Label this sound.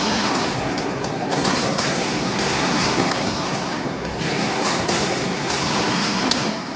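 packing machine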